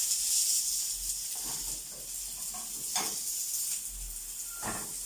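Oil-brushed hawawshi loaves, bread stuffed with minced meat, sizzling in a nonstick frying pan over a low gas flame. A few brief handling noises about three and five seconds in as a loaf is pressed and turned.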